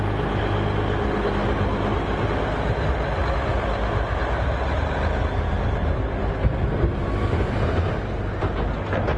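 Case IH Magnum 7120 tractor's six-cylinder Cummins diesel running steadily as the tractor drives slowly past close by.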